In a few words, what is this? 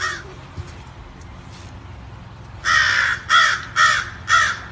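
crow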